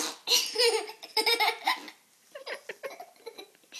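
Laughter: a loud run of laughing in the first two seconds, then quieter, broken giggles.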